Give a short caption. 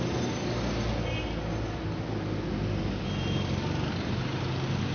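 Steady street traffic noise, with low rumbling buffets of wind on the phone's microphone.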